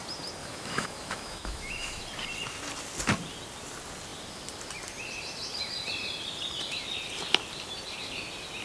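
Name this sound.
songbird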